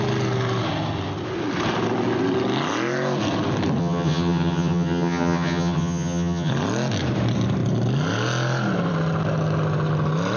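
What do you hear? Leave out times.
Mega mud trucks' engines running at high revs as they plow through a mud pit, with mud and water thrown up by the tyres.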